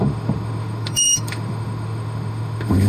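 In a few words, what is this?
infrared thermometer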